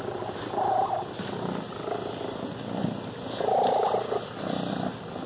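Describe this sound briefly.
Domestic cat purring faintly while being petted, the purr swelling and fading unevenly.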